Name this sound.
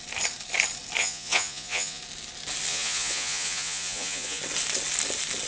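spice grinder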